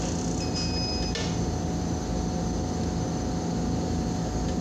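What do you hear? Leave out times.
Steady hum and hiss of an atomic absorption spectrophotometer's running equipment during a stability test. Sharp clicks come now and then.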